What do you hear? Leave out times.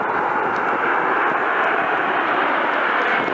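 Aermacchi MB-339 jet trainers of an aerobatic formation flying past.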